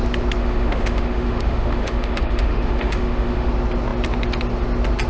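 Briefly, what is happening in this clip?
Calculator keys being tapped in a quick, irregular run of light clicks while adding up figures.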